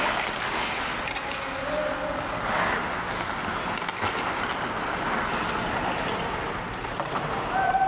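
Ice hockey skates scraping and carving across rink ice, with a few sharp clacks from sticks and puck.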